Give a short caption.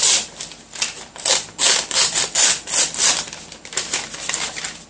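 Paper rustling and rasping as a torn piece of newsprint-patterned craft paper is handled, folded and rubbed against the cutting mat.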